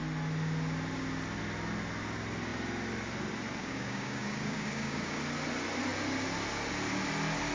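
Carbureted 461-cubic-inch Pontiac V8 on an engine dyno under load in a tuning pull, its pitch climbing slowly and steadily as the revs rise from about 2,700 to about 4,700 rpm. This is the final pass after changes to jetting, fuel pressure and ignition timing.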